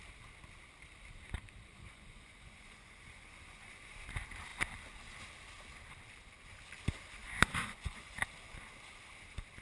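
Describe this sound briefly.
F-22 trimaran sailing under spinnaker, a steady rush of water and wind on the microphone.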